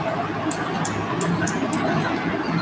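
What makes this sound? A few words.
computer mouse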